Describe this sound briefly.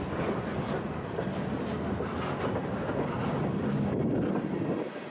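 Freight cars of a passing train rolling by close, steel wheels clacking over the rail joints in a steady stream of clicks.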